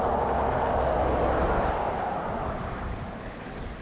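A road vehicle driving past, its tyre and engine noise swelling to a peak about a second or two in and then fading away.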